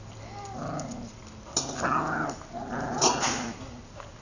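Alaskan Malamute puppies whining and yipping, with a few short cries in a row.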